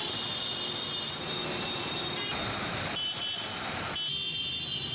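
Street traffic on a wet road: a steady rush of vehicles and tyres with long, high-pitched tones over it. The sound changes abruptly about two and a half and four seconds in.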